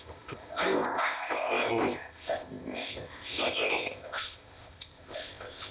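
Close-up eating sounds of a man chewing and smacking on a mouthful of broken rice and grilled pork, in irregular bursts with short wet clicks. There are louder, mumble-like stretches about half a second in and again around three and a half seconds in.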